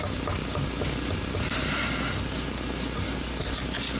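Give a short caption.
Medium-gauge plastic guitar pick scraping at a sticker softened with Goof Off on a bass guitar body: faint, scattered small clicks and short scratchy rasps.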